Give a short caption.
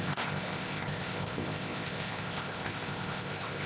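Diesel engine of a truck-mounted hydraulic crane running at a steady speed while the crane lifts and swings a heavy load.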